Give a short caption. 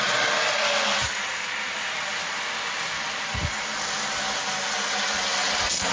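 Garden hose spray nozzle jetting a stream of water into a plastic bucket partly full of water.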